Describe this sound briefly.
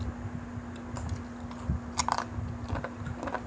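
Close-up eating sounds of crispy fried chicken: irregular crunches of the fried skin breaking and being chewed.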